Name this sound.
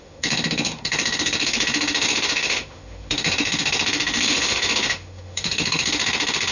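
wood lathe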